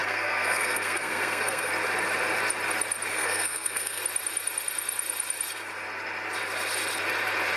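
Metal lathe running while its knurling tool rolls a pattern into an aluminium test piece and a brush is held against the spinning work. A steady hum sits under the machining noise, with a fast, even ticking from about a second in to about six seconds in.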